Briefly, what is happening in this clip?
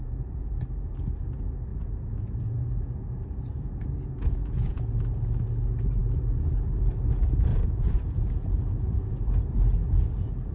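Steady low rumble of tyre and engine noise heard from inside a moving car.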